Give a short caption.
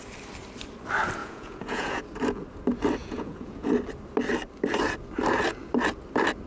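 Scraping on wood.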